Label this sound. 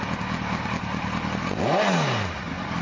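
motorcycle engine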